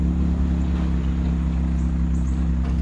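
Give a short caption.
2016 Chevrolet Camaro RS's 3.6-litre V6 idling steadily through its dual-mode exhaust, heard at the quad tailpipes.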